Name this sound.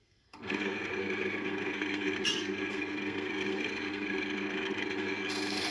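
wood lathe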